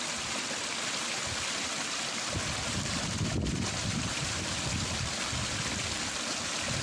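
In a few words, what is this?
water pipe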